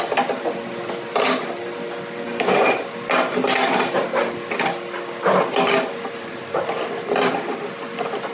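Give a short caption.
Curved wooden slats clacking and knocking on a wooden workbench as they are picked off a stack and set down one by one, in irregular knocks. A faint steady hum runs under them.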